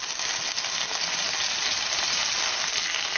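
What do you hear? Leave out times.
Hot oil sizzling in a nonstick pan as cumin seeds, green chillies and chopped onions fry, with a wooden spatula stirring and scraping now and then.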